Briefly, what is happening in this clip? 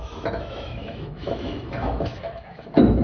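A heavy bronze raw water pump being worked by hand into its mounting on a Detroit 60 Series marine diesel.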